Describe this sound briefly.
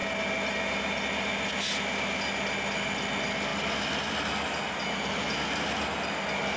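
Union Pacific diesel locomotives running steadily at a standstill, a constant engine drone with a steady high whine on top.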